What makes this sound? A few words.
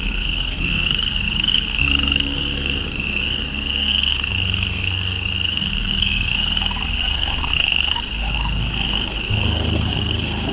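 frog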